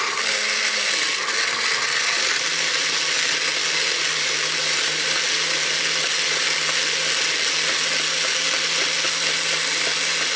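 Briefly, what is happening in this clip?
Hinari Genie bullet blender running steadily, blending ice and fruit smoothie in its jug.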